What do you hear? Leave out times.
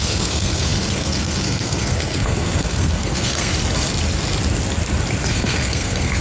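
Steady hiss of a shallow stream running over rocks, mixed with meat sizzling in a frying pan on a portable gas stove, and a few sharp knife taps on a plastic cutting board.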